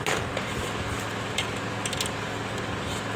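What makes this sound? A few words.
plastic steamer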